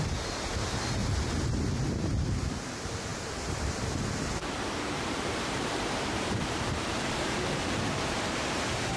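Steady rushing noise with gusty wind buffeting on the microphone, strongest in the low end and surging unevenly.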